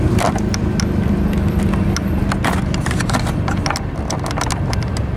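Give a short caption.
Freight train's boxcars rattling and clanking on the rails, with many irregular sharp knocks and clicks.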